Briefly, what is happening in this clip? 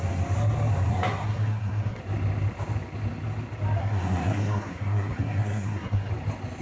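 Caterpillar backhoe loader's diesel engine running while the rear backhoe arm is worked, its level rising and falling a little, with a few sharp knocks.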